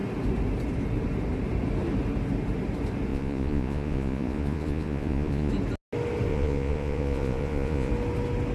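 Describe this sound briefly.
Steady road and engine noise inside a moving motorhome, heard from the living area.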